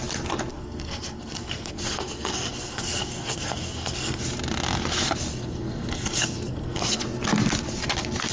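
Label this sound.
card pack wrapper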